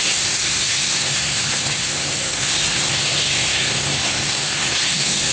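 Oil sizzling steadily around a gram-flour tomato omelette frying on a flat griddle (tawa).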